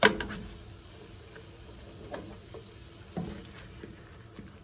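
Sliced roast beef, onions and green peppers sizzling faintly on a griddle, with a sharp click of a spatula against the pan about a quarter second in and a few softer knocks later as the food is stirred.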